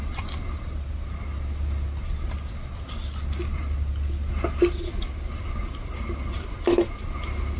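Hand-stitching a leather knife sheath: thread being pulled through the punched holes, with small rasps and handling rustles, over a steady low hum. A sharp click about six and a half seconds in is the loudest sound, with a smaller one a couple of seconds earlier.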